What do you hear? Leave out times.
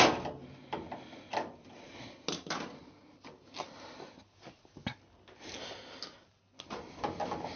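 Irregular clicks, taps and scraping of a hand tool working the small hex standoff nuts off a VGA port on a metal equipment casing.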